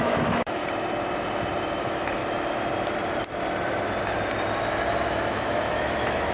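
For about a second, the noise of a freight train passing at speed, which cuts off suddenly. Then the steady hum of a Class 66 diesel locomotive's two-stroke EMD engine, running at low power as it draws a rake of coal hoppers slowly along.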